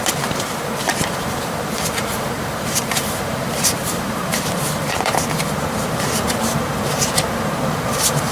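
Game cards being slid apart and fanned through by hand: faint, scattered soft ticks and rustles of card edges, with one sharper click about five seconds in.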